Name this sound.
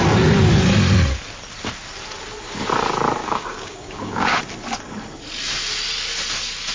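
gorilla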